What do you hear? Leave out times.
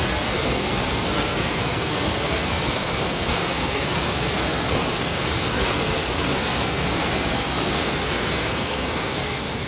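Waterfall plunging through a rock gorge into a pool.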